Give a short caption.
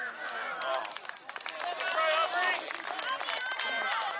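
Several voices at a soccer game shouting and calling over one another.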